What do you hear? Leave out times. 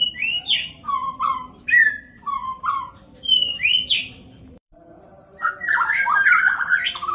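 White-rumped shamas (murai batu) singing against each other: dense runs of fast whistled notes, slurred glides and chirps, mixed with harsh rasping calls, in bursts separated by short pauses.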